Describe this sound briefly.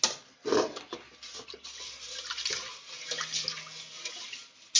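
White rice being rinsed by hand in an aluminium pot of water: a few knocks against the pot and two spells of sloshing water.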